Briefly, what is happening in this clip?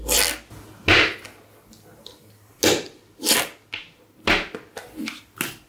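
Small magnetic metal balls clicking and snapping together as a block of them is pressed onto and slid against a plastic card: a run of sharp clicks.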